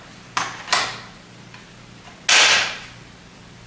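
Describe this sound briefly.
Plastic clacks and clicks of a battery pack being pulled from and snapped into a XINGDI cordless 3/8-inch electric ratchet.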